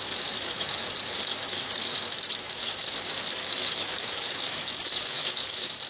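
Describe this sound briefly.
Hail falling and striking hard surfaces close by.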